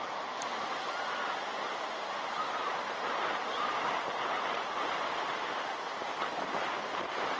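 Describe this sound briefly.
Ocean surf washing onto a beach: a steady rushing that slowly swells.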